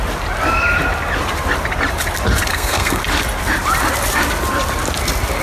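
Dogs snuffling and rustling through forest undergrowth, with a few faint twig cracks, the sharpest two about two seconds in.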